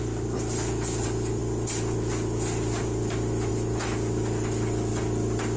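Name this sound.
dog pen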